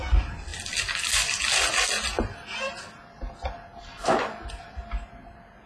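Trading cards being handled on a table: a rustle of cards sliding and being flipped through, then a few short, sharp clicks as cards are set down.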